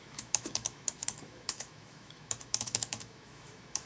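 Typing on a computer keyboard: quick runs of keystroke clicks in several short bursts, with brief pauses between them.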